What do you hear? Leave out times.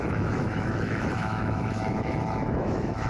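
Gyroplane's engine and pusher propeller running steadily as it takes off and climbs.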